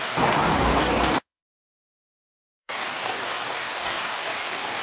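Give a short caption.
Steady hiss of heavy rain falling on a car and wet pavement.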